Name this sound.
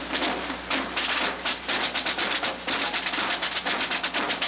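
knocking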